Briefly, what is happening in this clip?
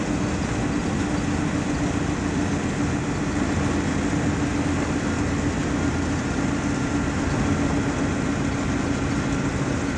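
Cabin noise inside a moving MSRTC bus: the diesel engine drones steadily under road noise, with a low hum holding one pitch.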